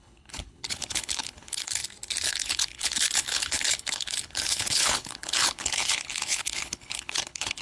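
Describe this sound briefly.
Topps Chrome baseball card pack wrappers being torn open and crinkled by hand, in three long bouts with short quieter gaps between.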